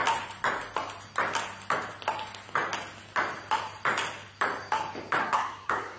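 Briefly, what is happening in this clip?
Table tennis ball knocked back and forth in a rally.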